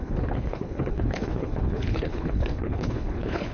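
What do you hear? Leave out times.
Fireworks and firecrackers going off on all sides.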